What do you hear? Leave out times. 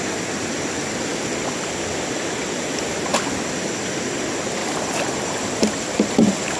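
Shallow river water flowing steadily, with a few sharp clicks.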